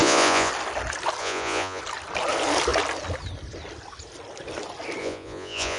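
Kayak paddle strokes swishing through calm water, loudest at the start and again about two and a half seconds in, then quieter.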